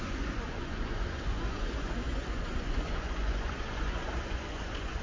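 Street ambience beside a road: a steady low rumble of traffic.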